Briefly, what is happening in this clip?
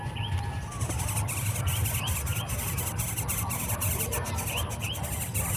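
Baby birds in a nest chirping, with short high calls in quick clusters.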